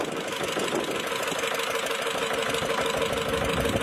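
An engine running steadily with a constant hum.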